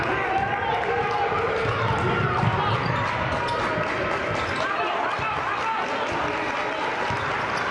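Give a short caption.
Live basketball game sound in a gym: a ball dribbling on the hardwood floor, sneakers squeaking, and players, coaches and spectators shouting and talking.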